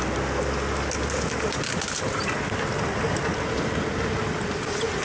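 Open safari vehicle driving off-road through grass: engine rumble with a few sharp knocks and rattles in the first two seconds, after which the rumble drops away to a quieter run.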